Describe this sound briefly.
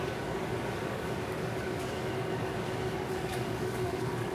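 Supermarket ambience.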